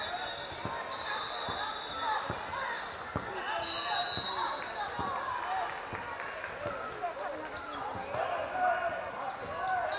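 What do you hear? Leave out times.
Basketball game in a large gymnasium: basketballs bouncing on the hardwood court amid the indistinct chatter and calls of players and spectators, echoing in the hall, with a few short high-pitched squeaks.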